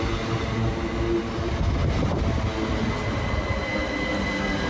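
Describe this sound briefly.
c2c electric multiple unit running along a station platform: a steady rumble of wheels and running gear.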